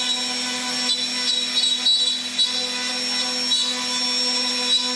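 CNC router spindle running with its bit carving a floral relief into a wooden border: a steady tone with several higher held tones over the hiss of cutting, with a few brief louder moments as the bit bites into the wood.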